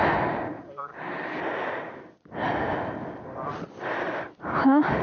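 A person's heavy breathing, about five long breaths in a row, with a short voiced "huh?" about four and a half seconds in.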